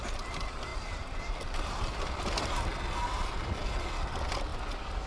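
Electric dirt bike riding down a dirt trail: heavy wind rumble on the helmet-mounted microphone over tyre noise on loose dirt, with a couple of sharp knocks from bumps.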